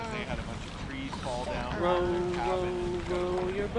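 A voice sings or hums wordless notes, gliding at first and then holding long, steady notes through the second half. Under it runs a steady low rumble of wind and water noise on the microphone.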